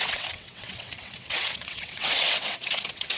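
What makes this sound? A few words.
grass rustling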